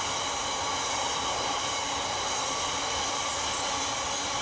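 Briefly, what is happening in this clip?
A diesel freight locomotive approaches and passes.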